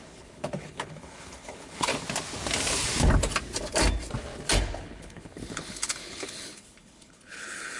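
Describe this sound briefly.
Handling noise inside a parked car's cabin: irregular clicks, knocks and rustles as things are moved about.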